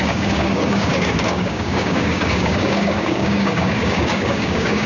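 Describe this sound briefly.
Concrete mixer pump running: a steady engine hum under the clatter and grinding of its paddles churning wet concrete and gravel.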